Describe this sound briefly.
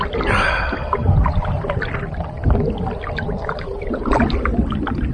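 Water lapping and dripping around a kayak.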